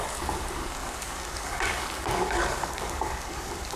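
Batter-coated potato and cheese balls deep-frying in hot oil in a kadhai over a medium-low flame: a faint steady sizzle, with a few sharp clicks through the middle.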